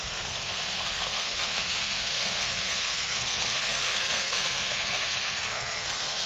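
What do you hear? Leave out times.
Mountain waterfall pouring from a rock cleft and splashing onto the rocks below.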